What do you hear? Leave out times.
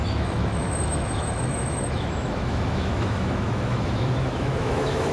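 Steady low road-vehicle rumble.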